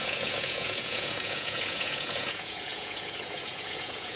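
Tap water running steadily into a basin of vegetables being washed, a little quieter from about halfway.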